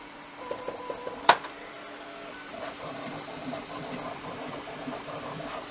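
Bambu Lab 3D printer resuming a paused print. A few short ticks and a sharp click come about one and a half seconds in, then the stepper motors whine as the toolhead moves over the bed.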